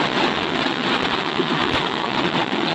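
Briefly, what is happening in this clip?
Water of a shallow, rocky stream rushing steadily.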